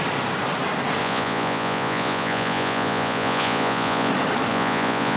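Steady high-pitched drone of insects in the forest, with a faint click about three seconds in.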